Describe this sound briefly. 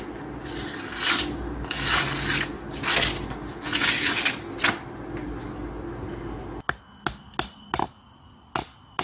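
A Mora knife slicing through jute rope in several rasping cuts over a low steady hum.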